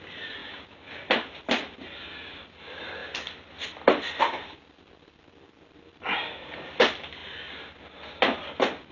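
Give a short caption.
A person breathing hard in hissing puffs while doing burpee jumping jacks, with about a dozen sharp impacts scattered unevenly through the exercise.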